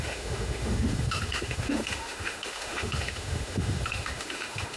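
Metal spoon stirring a drink in a glass tumbler, clinking against the glass in a string of light ticks, with a low rumble underneath.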